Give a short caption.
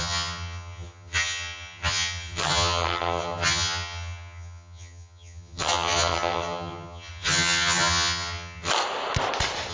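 Repeated gunshots at uneven intervals, some single and some in quick runs, each trailing off in a long echo.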